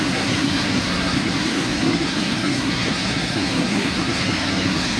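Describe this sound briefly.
Steady running noise of a dry pet food extrusion production line: the extruder, conveyors and their electric motors running together at an even level.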